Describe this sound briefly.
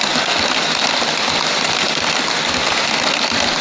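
HO-scale model freight train, an EF66 electric locomotive hauling Koki 104 container wagons, running past on KATO Unitrack: a steady, dense clatter of the small metal wheels on the rails.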